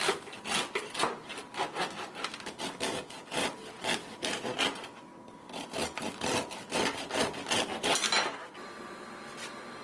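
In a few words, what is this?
bread knife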